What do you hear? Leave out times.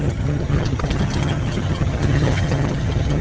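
Wind buffeting a GoPro's microphone as a mountain bike runs fast down a dirt singletrack, with tyre rumble and the rattle and knock of the bike over bumps.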